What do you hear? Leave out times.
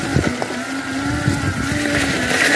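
Power wheelchair's electric drive motors whining as it drives over a rough dirt track, the pitch rising and falling with speed.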